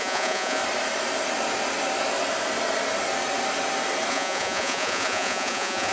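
Handheld hair dryer blowing steadily, a rush of air with a faint motor whine, dying away near the end.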